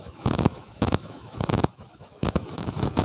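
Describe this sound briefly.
Clip-on lavalier microphone rubbing against clothing and being handled, giving a string of irregular, sharp crackles and scrapes.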